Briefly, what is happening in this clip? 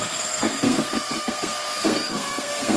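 Electric hand mixer running, its twin wire beaters churning a stiff butter, flour, sugar and egg dough in a stainless-steel bowl, creaming it until fluffy. A steady motor whine over uneven churning and knocking from the beaters in the thick dough.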